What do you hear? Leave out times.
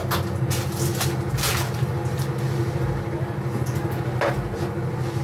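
A steady droning hum with about half a dozen sharp knocks and clicks of pots, utensils and cupboard doors being handled.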